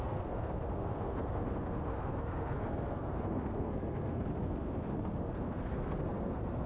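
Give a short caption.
Steady, loud wind rumble on the microphone.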